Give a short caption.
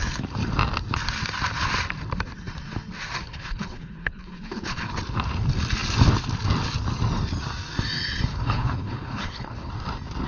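Plastic tarp crinkling and rustling as it is handled and moved about.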